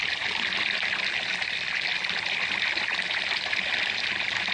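Water pouring steadily from a pipe outlet into a shallow canal, a constant splashing.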